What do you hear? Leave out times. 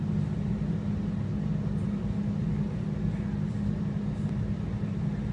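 Steady low rumble with a constant hum in it, unchanging and without any sharp cracks or bangs.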